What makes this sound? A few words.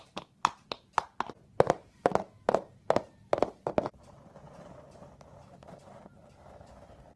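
toy horse hooves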